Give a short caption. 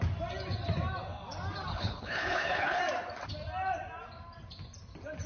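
Basketball bouncing on a hard indoor court floor during a game, in sharp repeated knocks.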